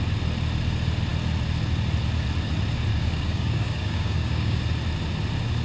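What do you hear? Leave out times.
Avro Lancaster's four Merlin V12 engines running steadily together on the ground during an engine run, with no change in speed.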